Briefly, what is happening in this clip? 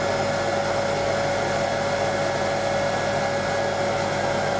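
Induction motor spinning an iron disc with neodymium magnets that magnetically drags an aluminium disc on a DC generator.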